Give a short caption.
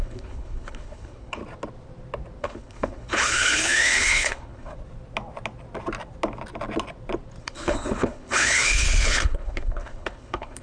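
Cordless drill with a Phillips bit backing screws out of the wet/dry vacuum head's housing in about seven short bursts, each whine rising as the motor spins up and falling as it stops. Small clicks and knocks of handling come between the bursts.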